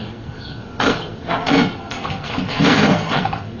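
Siruba DL7200 industrial needle-feed lockstitch machine sewing in short bursts, about a second in and again near three seconds, the second burst the loudest.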